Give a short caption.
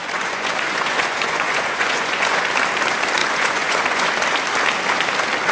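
A large audience applauding.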